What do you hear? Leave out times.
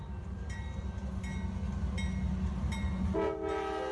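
Diesel freight locomotive horn: one short blast.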